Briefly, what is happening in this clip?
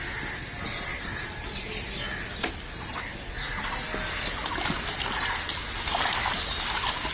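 Outdoor ambience.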